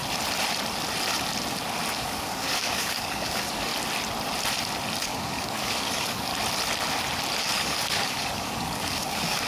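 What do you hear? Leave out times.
Steady outdoor rushing of wind, with irregular brief gusts buffeting the microphone.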